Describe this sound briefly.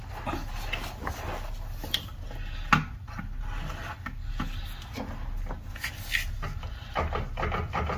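Scattered clicks, knocks and scraping of metal parts being handled under a car while a new CV axle is fitted into place.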